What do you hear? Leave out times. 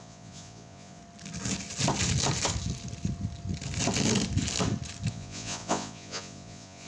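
Kitchen knife cutting through a head of cabbage on a plastic cutting board: crisp crunching cuts with knife taps on the board, in several bursts.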